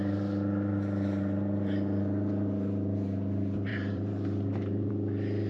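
An engine running steadily in the background, a low even hum that holds the same pitch throughout, with a few faint rustles over it.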